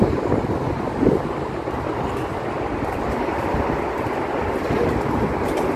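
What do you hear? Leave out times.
A strong breeze blowing over the microphone: a steady low rushing wind noise.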